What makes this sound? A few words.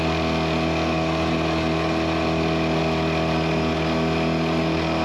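outboard motor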